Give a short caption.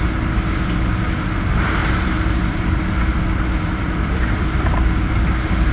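Steady low mechanical drone with a constant hum and a faint high whine, the running background noise of a hog barn's farrowing room.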